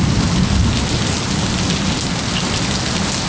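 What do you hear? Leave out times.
Heavy rain pouring onto gravel and pavement in a steady hiss.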